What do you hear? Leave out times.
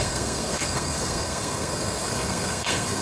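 Insects trilling steadily, with a few sharp clicks or snaps.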